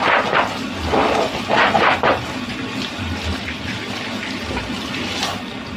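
Water from a hose pouring onto soybeans in a perforated plastic basket as they are rinsed and stirred by hand, with a few louder swishing rushes near the start and about two seconds in.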